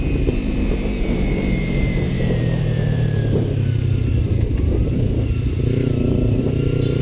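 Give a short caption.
Sport motorcycle engine heard from the rider's seat with wind rush on the microphone.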